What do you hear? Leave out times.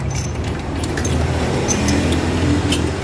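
Small variable-speed metal lathe running with a steady motor hum, turning a motorcycle piston held in its chuck. Scattered sharp ticks sound over the hum.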